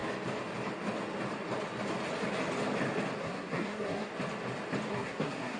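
ANYmal B four-legged robot stepping: steady mechanical noise from its electric joint drives and feet.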